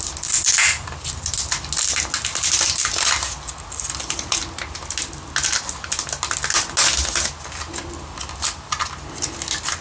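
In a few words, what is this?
plastic wrapper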